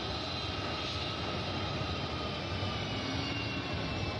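US Air Force aircraft's engines running on the ground: a steady roar with faint whining tones that drift slowly lower in pitch.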